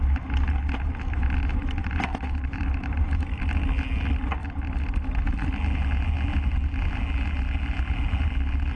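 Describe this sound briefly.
Steady deep rumble of wind and rolling noise on a bike-mounted GoPro as a Cannondale Scalpel mountain bike runs along a dirt trail, with tyre noise and now and then a sharp knock or rattle from the bike over bumps.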